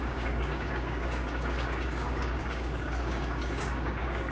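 Soft, steady simmering of a pot of vegetable and Malabar spinach stew, with a constant low hum underneath.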